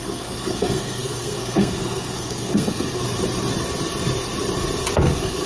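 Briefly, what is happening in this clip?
Tilapia fillets frying in salted butter in a lidded skillet: a faint steady sizzle with scattered pops and clicks.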